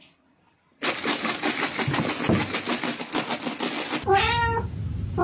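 A fast run of scratchy rasps lasting about three seconds, then a cat meows twice, the second meow louder.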